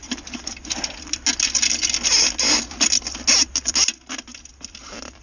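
Gloved hands rustling and handling frozen spruce branches and a tin-can marten set, a dense run of sharp crackles and scratches that dies down about four seconds in.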